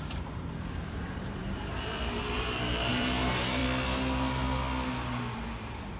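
A motor vehicle passes close by on the street: its engine grows louder to a peak about three and a half seconds in and then fades away, the pitch dropping slightly as it moves off.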